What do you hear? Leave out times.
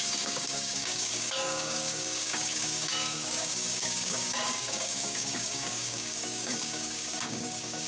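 Sliced red onion and garlic sizzling in hot oil in a stainless steel stockpot, the sauté for kinamatisan pork.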